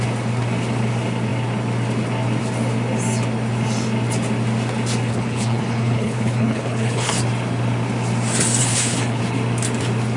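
Steady low machine hum, with a few brief soft high hisses over it, the longest about eight and a half seconds in.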